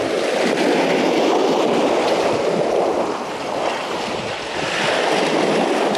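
Sea surf washing and breaking against shoreline rocks, a steady rush that swells and eases, dipping for a moment about three seconds in.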